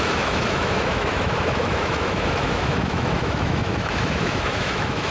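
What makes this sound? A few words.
waves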